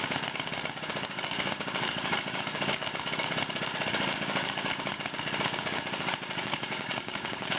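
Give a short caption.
JAP 2A stationary engine, a small single-cylinder four-stroke petrol engine, running steadily with a rapid, even firing beat.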